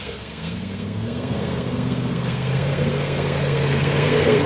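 Range Rover's Rover V8 engine revving under load as the 4x4 climbs a steep, rutted dirt slope; the engine pitch rises after about a second and the sound grows louder toward the end.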